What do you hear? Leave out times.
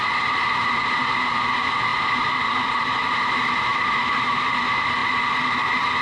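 Vertical wind tunnel running: a steady roar of air blasting up through the flight chamber, with constant fan tones in it at several pitches.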